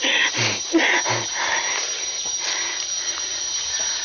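Forest background with a steady high-pitched insect drone. A few short breathy sounds come in the first second and a half.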